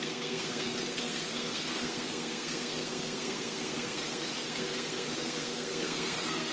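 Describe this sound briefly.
Steady hum and hiss of machinery in a robotic welding cell, with several low steady tones under an even rushing noise.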